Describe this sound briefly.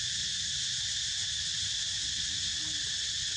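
Steady, high-pitched drone of insects calling in chorus, over a low rumble, with a couple of faint short calls.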